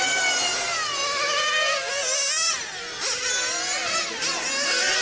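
Several 1/8-scale on-road RC cars' nitro engines running at high revs, with high-pitched overlapping tones. Their pitch keeps falling and rising as the cars brake into corners and accelerate out of them.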